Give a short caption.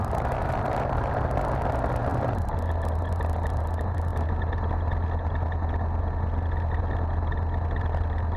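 Light aircraft's piston engine and propeller running at low, idle-range power, heard from inside the cockpit as a steady drone.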